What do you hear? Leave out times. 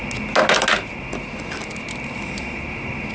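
A metal lighter being spun and turned in the fingers: scattered light metallic clicks and taps.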